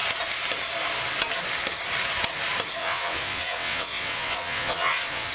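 Chopped onion and green chilli sizzling in hot oil in a kadai while a spatula stirs them, being sautéed until soft. The steady hiss of frying is broken by frequent short scrapes and clicks of the spatula against the pan.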